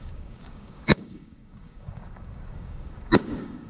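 An aerial firework shell: a sharp bang as it is fired from its tube about a second in, then a louder bang a little over two seconds later as it bursts, with a short echo.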